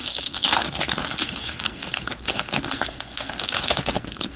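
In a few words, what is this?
card pack wrapper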